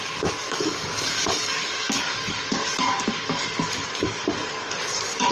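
Chopped red onions sizzling in hot oil in the stainless steel inner pot of an Instant Pot on sauté, stirred with a wooden spoon that knocks irregularly against the pot, with a brief ringing clink near the end.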